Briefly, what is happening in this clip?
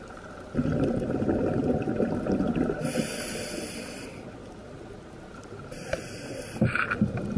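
A scuba diver breathing through a regulator underwater, over several breaths. Each inhalation is a short hiss from the demand valve, and each exhalation is a bubbly rumble.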